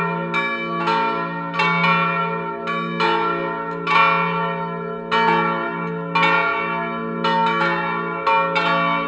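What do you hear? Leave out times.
Three swinging bronze church bells, cast in 1988 by the Felczyński foundry in Przemyśl and tuned to d'', b' and f', starting up one after another in a free peal.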